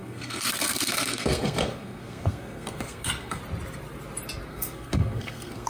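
Scattered light clicks and knocks, with a quick flurry of them about half a second in and a louder thump about four and a half seconds in.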